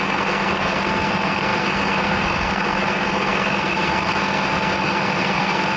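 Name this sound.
fire engine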